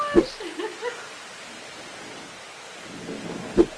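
Steady outdoor hiss of wind and water on a ship's deck, with a short knock near the end.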